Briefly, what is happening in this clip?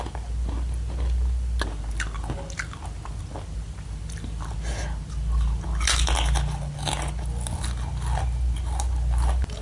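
Close-miked chewing of crispy fried spicy macaroni, with several sharp, louder crunches scattered among the steady chewing.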